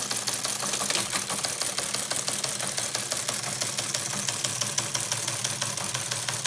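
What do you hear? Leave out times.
Teletype Model 15 typebar teleprinter printing incoming text, a steady rapid clatter of typebars striking the paper over the constant hum of its motor.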